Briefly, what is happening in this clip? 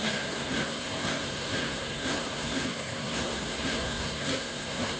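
LNER A4 Pacific steam locomotive standing with steam hissing steadily from it.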